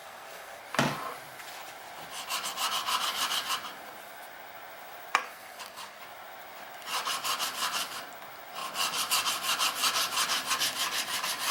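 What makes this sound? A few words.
sharpening stone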